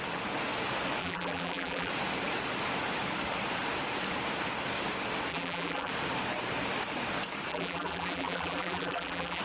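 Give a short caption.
Steady rushing of a forest stream, an even hiss of running water.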